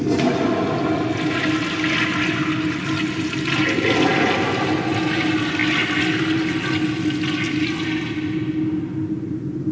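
Water rushing steadily with a low steady tone underneath, surging about three and a half seconds in.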